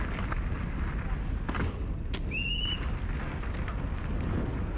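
Mountain bike ridden fast downhill over dirt and then cobblestones: a steady low wind-and-tyre rumble with scattered knocks and rattles from the bike. A short high squeal comes about halfway through and again at the very end.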